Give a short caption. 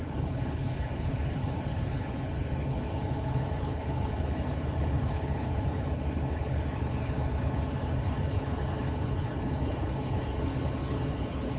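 Heavy railway diesel engine running steadily: a deep, even rumble with several steady whining tones above it, unchanging throughout.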